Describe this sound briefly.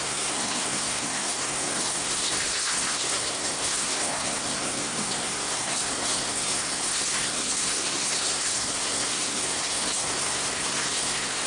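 Steady heavy rain: a dense hiss of falling water.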